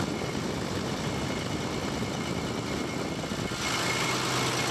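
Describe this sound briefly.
John Deere 8640's six-cylinder turbocharged diesel engine (the 6619) idling steadily.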